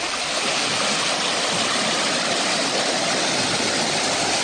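Small sea waves breaking and washing up over a pebble beach, a steady rushing hiss that swells through the middle and eases near the end.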